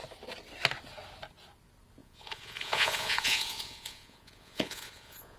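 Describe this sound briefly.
Light metallic clinks and rattling from a metal whistle and its fine chain being handled.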